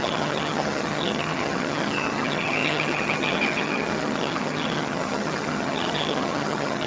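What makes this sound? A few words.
waterfall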